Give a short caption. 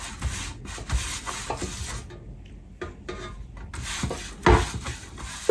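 Silicone pastry brush rubbing an oil-and-flour mixture over the inside of a loaf pan, in two spells of scratchy strokes.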